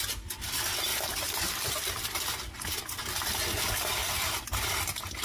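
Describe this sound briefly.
Aluminium foil crinkling and rustling as hands fold and roll it tightly around a log of dough, in irregular soft crackles.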